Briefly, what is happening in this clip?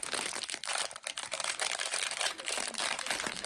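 Small clear plastic bag crinkling as hands handle it and open it, a dense run of crackles throughout.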